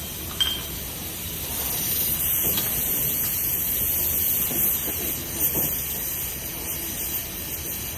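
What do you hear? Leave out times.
Gas torch burning with a steady hiss while it heats small steel brackets for bending.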